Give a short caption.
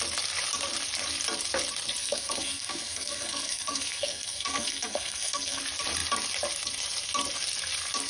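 Onion, green capsicum, garlic and dry red chillies sizzling in hot oil in a saucepan, with a steady hiss, while a wooden spatula stirs them, scraping and tapping against the pan in many short clicks and a few louder knocks.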